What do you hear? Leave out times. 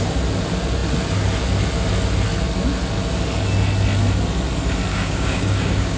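Belt-driven abrasive wheel running steadily with a low hum, while a metal fork held against it grinds with a continuous rasping noise.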